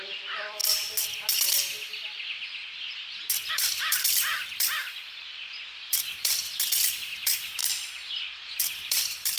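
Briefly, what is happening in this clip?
Outdoor animal ambience.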